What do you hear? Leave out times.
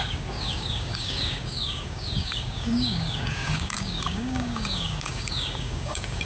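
Chicks peeping.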